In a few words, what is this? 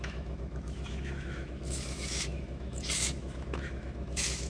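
spray can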